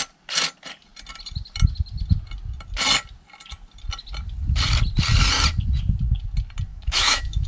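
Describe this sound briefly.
Hands working the hanging hardware of a steel target on a wooden post: an irregular series of short scrapes and rattles of chain and metal against the wood.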